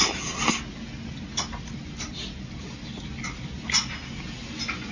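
A person slurping noodles in two quick pulls right at the start, then chewing, with a few light clicks spread through the rest.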